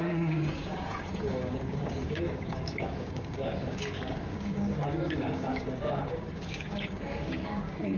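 Beef broth being ladled into a frying pan of stewing beef and vegetables: liquid pouring and dripping, with a few light knocks of the ladle against the pan.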